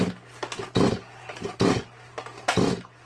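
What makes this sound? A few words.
chainsaw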